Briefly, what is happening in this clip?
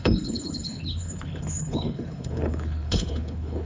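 Irregular metal clinks and knocks of hand tools and a puller being handled while the harmonic balancer is worked off the crankshaft of a 2.0 L engine by hand.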